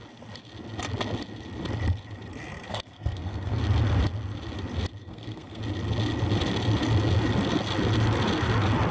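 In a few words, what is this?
wind noise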